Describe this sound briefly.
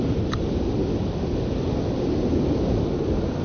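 Wind buffeting the microphone over the steady wash of breaking surf.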